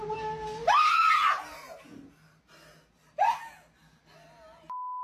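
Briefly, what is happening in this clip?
A woman screams in fright.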